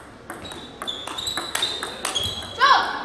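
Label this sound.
table tennis ball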